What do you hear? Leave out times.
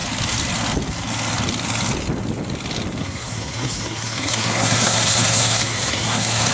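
Small narrow-gauge Barclay steam locomotive moving slowly off shed.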